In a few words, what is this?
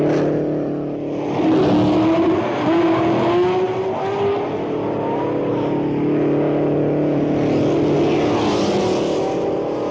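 race car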